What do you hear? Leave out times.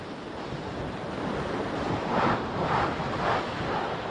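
Ocean surf washing and breaking, with wind buffeting the microphone.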